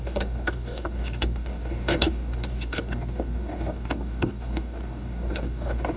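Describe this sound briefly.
Scattered small clicks and taps of a screwdriver and metal and plastic parts being handled at a sewing machine's needle plate and presser foot.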